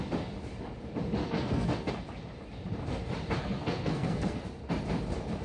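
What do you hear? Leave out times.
Running sound inside a JR Kyushu 811 series electric multiple unit motor car under way.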